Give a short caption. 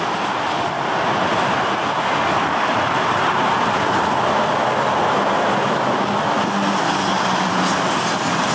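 Airbus A320-216's CFM56 jet engines at taxi power.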